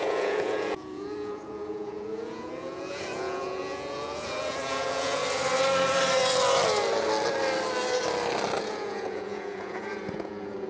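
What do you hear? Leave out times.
World Superbike racing motorcycles at speed on the circuit, the engines' high note rising and falling in pitch as the bikes pass.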